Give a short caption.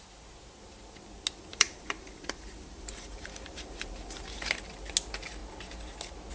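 Scattered small sharp clicks and crackles of stiff birch bark strips and multitool pliers as the last strip of an eight-pointed birch bark star is gripped, pulled tight and tucked, over a faint low hum.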